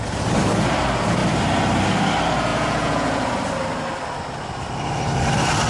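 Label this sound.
car engine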